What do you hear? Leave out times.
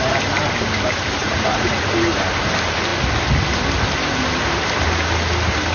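Steady rain falling on the loft roofs and foliage, with water running off the roof edge.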